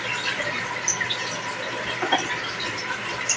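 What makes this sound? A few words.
Lego bricks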